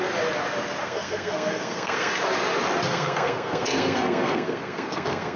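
Ice-arena ambience during a hockey game: indistinct voices of players and spectators echoing in the rink, with skate blades scraping the ice in surges and occasional sharp clacks of sticks.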